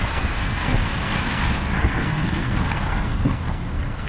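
Car driving on a wet road: a steady low rumble of tyres with a hiss of spray and wind, the hiss swelling a little in the middle.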